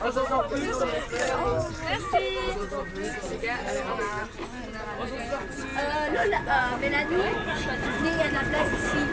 Mons, Belgium - K8strax race - Leaving the Mons station
After an exhausting race, our scouts are leaving us and going back home, sometimes very far (the most is 3 hours by train, the normal path is 1h30). Here, the 1250 scouts from Ottignies and near, are leaving using the train we ordered for us. Everybody is joking, playing with water in the wc, and activating the alarm system. Hüüh ! Stop boys ! At the end, train is leaving. At 10:47 mn, we can here the desperate station master saying : They are gone !!!